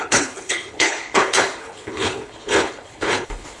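Metal food can knocked repeatedly against a stainless steel cooking pot as diced tomatoes are emptied into it, about nine sharp, irregular knocks.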